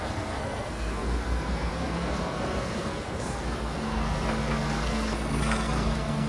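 Road traffic on a busy street: buses, trucks and cars passing, with a heavy vehicle's low engine rumble from about half a second in. A steady low hum joins about three and a half seconds in.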